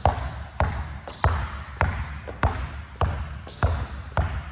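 Basketball dribbled hard on an indoor court floor in a steady, quick rhythm, a bounce about every half second with lighter taps between. Each bounce rings briefly in the hall.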